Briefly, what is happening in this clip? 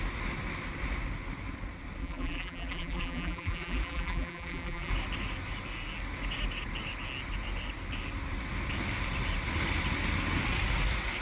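Airflow buffeting a GoPro HD Hero 960 camera in flight under a paraglider.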